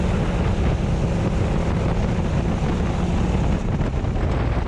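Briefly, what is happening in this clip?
Racing kart engine heard from onboard at race speed, its pitch climbing along the straights and dropping back into the corners, with wind buffeting the microphone.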